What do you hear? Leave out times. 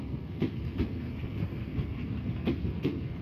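Southeastern electric multiple-unit train running past along the platform: a steady low rumble with its wheels clicking irregularly over rail joints.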